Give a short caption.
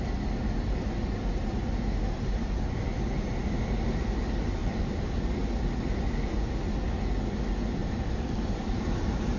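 Steady low rumble of a semi-truck's engine and tyres heard from inside the cab while driving.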